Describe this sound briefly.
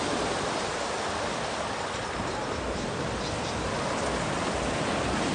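Small Mediterranean waves breaking and washing onto a pebble beach.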